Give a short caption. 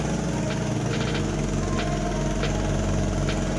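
Small boat engine running steadily at an even speed, pushing a wooden boat along, with scattered light clicks.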